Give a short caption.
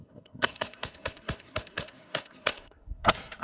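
A shotgun fired rapidly at clay targets thrown into the air.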